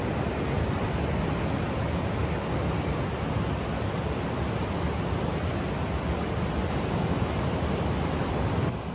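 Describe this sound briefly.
Rushing water of a river waterfall and rapids, a steady, even noise.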